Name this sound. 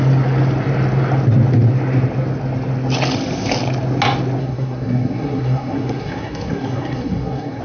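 water pouring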